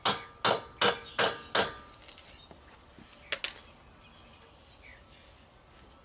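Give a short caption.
A hammer tapping a balance weight onto a semi truck's wheel rim.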